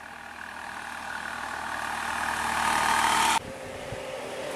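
Road vehicle engine approaching and growing steadily louder, cut off abruptly about three and a half seconds in, followed by a quieter, steady engine sound.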